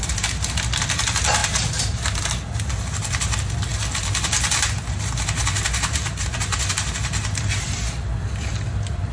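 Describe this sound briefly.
Pot of vegetable broth boiling on a gas stove: a steady low rumble under dense crackling bubbles.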